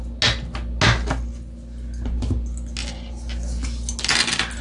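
Tarot cards handled on a wooden table: two sharp taps within the first second or so, the louder about a second in, then a short rustle as cards are spread out across the table near the end.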